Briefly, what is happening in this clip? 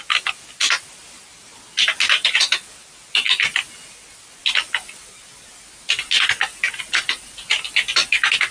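Computer keyboard typing: short bursts of keystrokes separated by pauses.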